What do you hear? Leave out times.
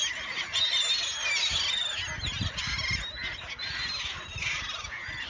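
A flock of gulls calling.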